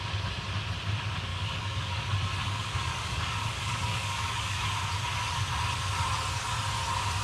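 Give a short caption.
Narrow-gauge steam locomotive drawing slowly closer, its steam hissing over a low rumble with a steady high hum, all growing gradually louder.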